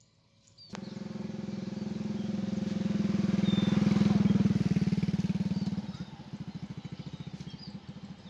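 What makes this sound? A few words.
train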